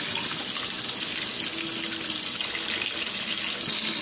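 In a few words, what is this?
faucet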